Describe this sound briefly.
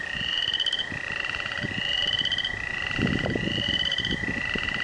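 Chorus of tree frogs.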